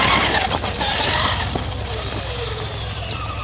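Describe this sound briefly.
Axial AX10 Deadbolt RC rock crawler's 35-turn electric motor and gears whining as it crawls.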